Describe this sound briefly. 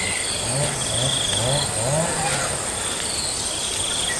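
Steady high-pitched insect trill, as of crickets, with scattered faint chirps over it.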